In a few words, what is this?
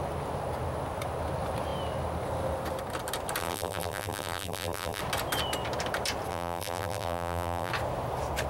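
plastic clip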